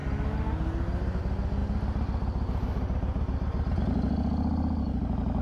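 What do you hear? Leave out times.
Yamaha Raider cruiser's 1900 cc V-twin engine running under way, its pitch rising and falling several times as it accelerates and shifts.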